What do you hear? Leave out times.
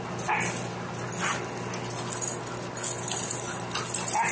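A husky and a black-and-tan Rottweiler-type dog play-fighting, with scattered short yips and whimpers, over a steady low hum.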